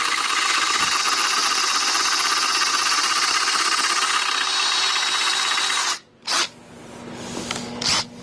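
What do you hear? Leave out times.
Cordless drill running at speed with a steady high whine, drilling out the stripped head of a button-head bolt on a motorcycle handlebar.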